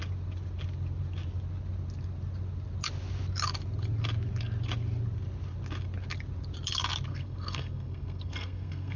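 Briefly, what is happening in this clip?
Crunching bites and chewing of a tortilla chip.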